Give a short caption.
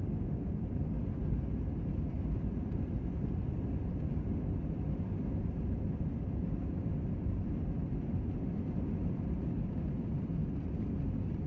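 Airbus A320-214's CFM56-5B engines at takeoff power heard from inside the cabin, a loud steady rumble with runway noise as the jet accelerates on its takeoff roll.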